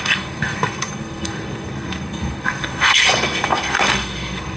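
A knife and pieces of aloe vera leaf being handled on a tabletop: a few light clicks and clinks, then two louder scraping, rustling noises about two and a half and three and a half seconds in.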